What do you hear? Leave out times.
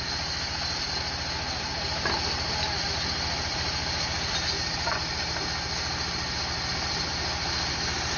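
Sawmill band saw running steadily while its blade cuts through a mahogany log, with a constant low machine hum under the sawing noise and a few faint knocks.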